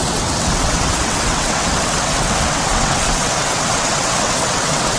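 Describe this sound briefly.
Fountain water splashing into basins.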